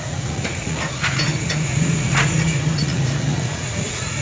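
A low, steady engine-like hum that swells about halfway through, with a few light metallic clinks from a tapered roller bearing being turned in greasy hands while it is packed with grease.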